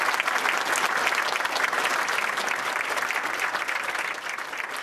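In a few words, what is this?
applause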